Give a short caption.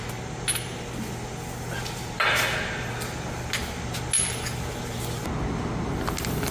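Metal tools clinking and scraping on metal.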